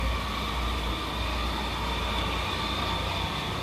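Steady background noise between spoken phrases: a low hum under a faint even hiss, with no distinct event.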